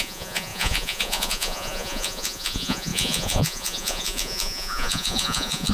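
Rifle scope elevation turret being dialled up by hand, a rapid, uneven run of small sharp clicks as it is turned from 21 to 37 MOA.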